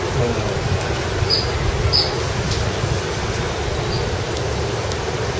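Lesser goldfinches giving short, high chirps: two clear ones about two-thirds of a second apart, a little over a second in, and a fainter one around four seconds, over a steady outdoor hiss.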